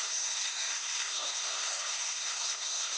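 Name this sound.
circular saw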